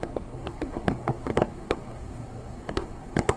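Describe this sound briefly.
Long fingernails tapping on a brown cardboard packing box, in quick irregular runs of sharp clicks with short pauses between them.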